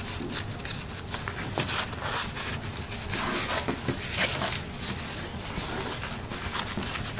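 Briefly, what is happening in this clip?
Handling noise from a foam helmet cheek pad and its fabric cover being worked over it: rustling, rubbing and small clicks.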